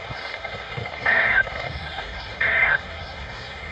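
Three short, identical warbling data bursts about a second apart from a Midland weather radio's speaker: the NOAA Weather Radio SAME end-of-message code that closes the tornado warning broadcast.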